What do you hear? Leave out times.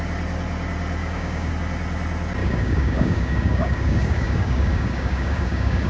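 Narrowboat engine running steadily while the boat is under way.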